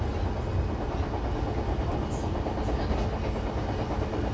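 Running noise of a JR East E129 series electric multiple unit heard from inside the passenger car: a steady low rumble of the wheels on the rails while the train is under way.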